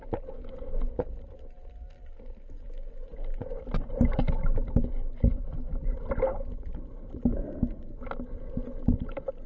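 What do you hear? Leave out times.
Underwater noise picked up by a camera in a waterproof housing on a speargun: moving water with a steady low drone and scattered sharp clicks.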